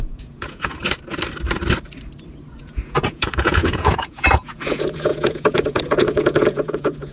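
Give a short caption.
Metal parts clicking, clinking and knocking in irregular taps.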